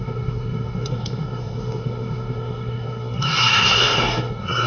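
Low steady hum with two faint clicks about a second in, then a breathy exhale into the microphone lasting about a second, with a weaker breath near the end.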